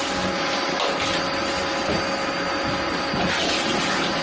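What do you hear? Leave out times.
Steady mechanical hum of kitchen machinery with several constant tones, overlaid by a few short light knocks and clicks as chicken strips are pressed into a cling-film-lined metal terrine mould with hands and a blade.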